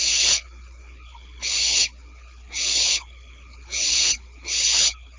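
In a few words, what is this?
barn owl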